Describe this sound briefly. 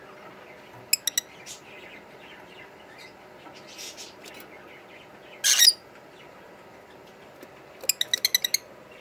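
Lovebirds giving short strings of sharp, rapid chirps.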